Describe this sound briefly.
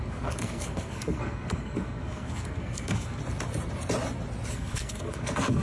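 Puppy paws and claws knocking and scratching on the hollow plastic steps of a toddler slide as an Australian Shepherd puppy climbs. The knocks are scattered.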